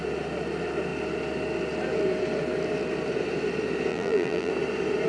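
Boat engine running steadily while the boat is under way, an even hum with a few steady tones over it.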